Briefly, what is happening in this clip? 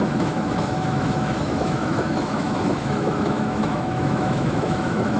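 Container freight train's loaded wagons rolling past at a steady speed: a continuous heavy rumble of steel wheels on rail, with rapid clicking of wheels over rail joints and a faint thin whine under it.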